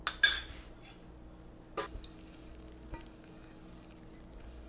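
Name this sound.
spoon and bowl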